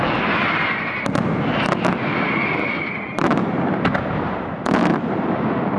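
Fireworks display: aerial shells bursting with sharp bangs, often in quick pairs, every second or two, over a steady crackling hiss from the burning stars and fountains.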